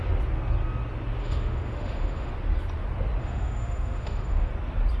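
Wind buffeting a small camera's microphone: a steady, gusting low rumble, with a few faint ticks above it.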